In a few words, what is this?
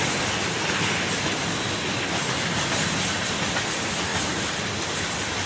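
freight train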